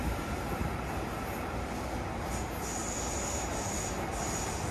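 JR Kyushu 305 series electric train running through a subway tunnel, heard from inside the car: a steady rumble of wheels and running gear. From about halfway, a high wheel squeal comes and goes.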